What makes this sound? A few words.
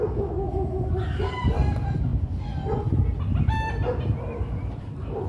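rooster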